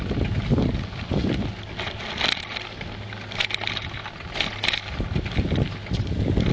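Wind buffeting the microphone of a camera on a moving bicycle, coming in uneven gusts, with scattered clicks and rattles from the bike.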